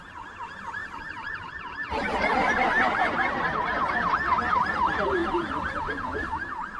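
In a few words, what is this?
siren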